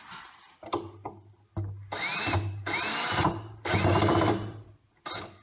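Hand-held drill driving pocket-hole screws into wood in short trigger pulls. There are several bursts, three longer ones in the middle, each with a whine that rises as the motor spins up and then stops.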